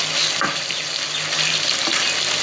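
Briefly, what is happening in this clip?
Beef curry frying in oil in a pan, sizzling steadily, with four sharp clicks spread through it.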